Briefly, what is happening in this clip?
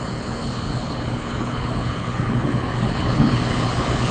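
Heavy buses and trucks driving past on a highway, a steady engine drone with tyre and road noise.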